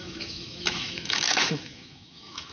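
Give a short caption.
Thin dry wood splinters being snapped and torn apart by hand: a few crisp cracks.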